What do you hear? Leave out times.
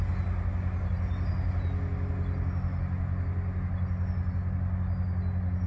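Northern Class 195 diesel multiple unit's engines running with a steady low drone.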